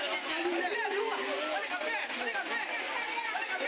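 Several people talking and calling out over one another, their voices overlapping into a continuous chatter.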